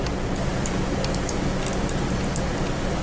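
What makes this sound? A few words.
mouse and keyboard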